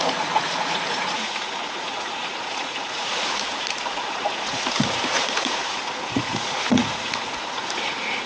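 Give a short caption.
Sandpaper and a switched-off angle grinder being handled by hand: scattered light clicks, taps and paper rustles over a steady background hiss.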